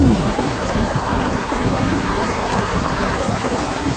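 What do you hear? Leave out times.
Sea surf breaking and washing over shore rocks.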